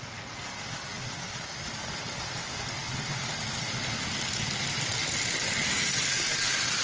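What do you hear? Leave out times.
Vintage Märklin H0 model trains running on metal M track: a steady running noise of motors and wheels on the rails.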